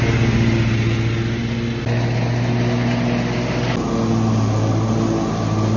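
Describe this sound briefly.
Ride-on lawn mower's engine running steadily under load while cutting tall, overgrown grass.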